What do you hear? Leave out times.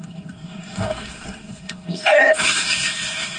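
Wind buffeting the microphone over water.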